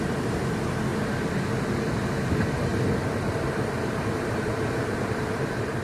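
Steady in-flight noise of an E-3 Sentry, a roar of jet engines and rushing air with a few steady hums running through it.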